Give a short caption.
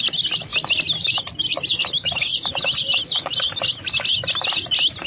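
A flock of baby chicks peeping without pause, many high, short cheeps overlapping.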